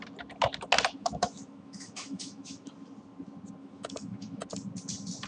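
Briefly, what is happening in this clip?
Typing on a computer keyboard.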